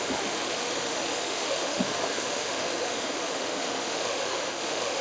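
Fountain water jets spraying and splashing onto the pavement, a steady hiss of falling water.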